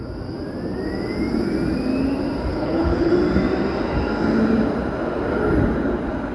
Sound effects > Vehicles
tram 10 accelerates from stop
A tram accelerated from a stop position on an almost-winter day. The sound was recorded in Hervanta, Tampere, using the built-in microphone of the Samsung Galaxy S21 FE. No special grea was used besides that; the recorder just simply tried his best to prevent noise. The sound was recorded to be used as a sample for a binary audio classification project.